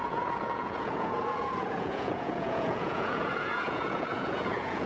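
Expedition Everest roller coaster train running along its track: a steady, loud rumble, with a drawn-out high squeal that falls slowly in pitch over the first few seconds.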